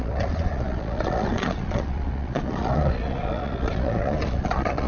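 Skateboard wheels rolling on a concrete skatepark bowl, a steady rumble broken by several sharp clacks of the board, the loudest about two and a half seconds in.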